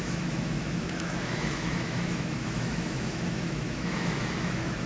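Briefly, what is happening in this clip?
Steady low machine hum.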